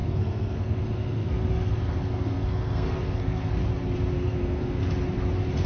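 A moving bus heard from inside the passenger cabin: a steady low rumble of engine and road noise with a constant hum running through it.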